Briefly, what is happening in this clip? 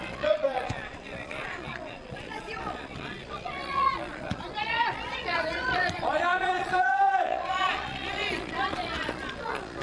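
Voices calling and shouting across an outdoor football pitch during play, several at once and overlapping, many of them high-pitched.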